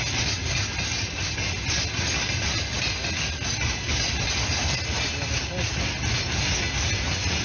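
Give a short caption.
Freight train's flatcars rolling past at steady speed: a continuous low rumble with wheels clattering over the rails.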